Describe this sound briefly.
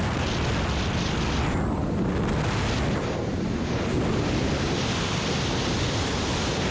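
Snowmobile running at speed, its engine note rising and falling faintly beneath loud, steady wind rush on the microphone.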